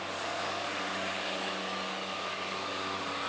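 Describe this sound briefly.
John Deere 8245R tractor's diesel engine running steadily under load while it drives a 946 MoCo disc mower-conditioner through hay.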